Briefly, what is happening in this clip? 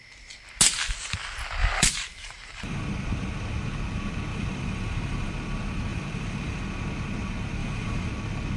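Rifle shots fired at feral hogs in quick strings.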